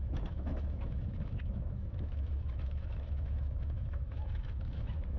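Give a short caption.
Steady wind rumble on the microphone of a bicycle-mounted camera while riding, with scattered small clicks and knocks throughout.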